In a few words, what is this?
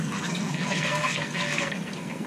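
pouring milk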